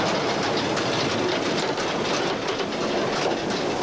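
Steam locomotive 434.1100, a 2-8-0, under way, heard from inside its cab: a steady, dense clatter with many short sharp knocks from the moving locomotive and its wheels on the track.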